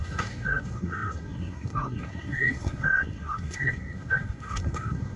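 Birds chirping around a marsh: many short chirps, two or three a second at varying pitches, over low sloshing from people wading in shallow water.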